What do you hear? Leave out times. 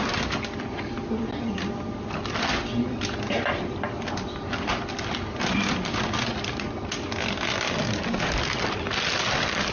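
Plastic zipper bag crinkling as seasoned rabbit pieces are dropped into the breading mix inside it, with scattered light clicks and knocks.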